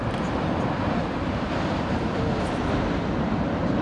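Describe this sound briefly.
Steady, loud roar of Benbow's churning lava lake throwing up spatter.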